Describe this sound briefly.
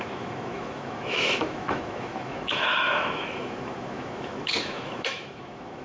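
A few clicks and knocks as an insulated water bottle is drunk from and set down on the table.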